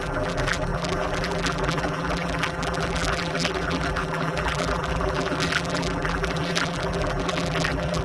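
Ford Model T rail car running along the track: the four-cylinder engine drones steadily under a dense clatter and rattle of the wheels and chassis on the rails.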